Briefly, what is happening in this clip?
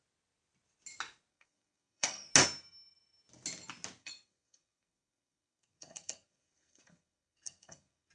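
A steel flywheel puller bar and its bolts clink and clank against a small engine's cast flywheel as the puller is set in place, several separate metallic knocks.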